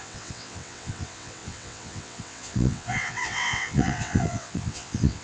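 QiYi M Pro 3x3 speed cube being turned by hand, its plastic layers giving a scattered run of short clacks. A rooster crows in the background about two and a half seconds in.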